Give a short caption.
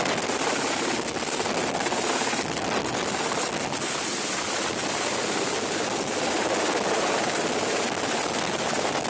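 MH-60 Jayhawk helicopter hovering close overhead, its rotor and downwash making a loud, steady rush on the camera microphone.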